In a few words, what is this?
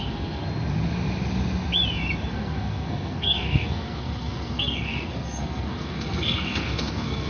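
bird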